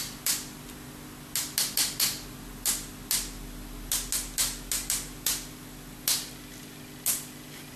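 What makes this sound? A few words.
tapping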